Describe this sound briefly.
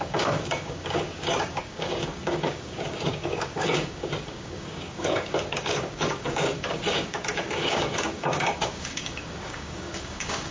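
Screws being driven by hand with a screwdriver through a metal mounting bracket, washer and spacer into the back of a TV: irregular clicks, ticks and light metal clatter in short clusters, with brief pauses.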